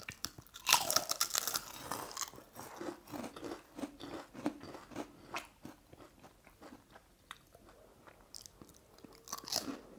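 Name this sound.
chewing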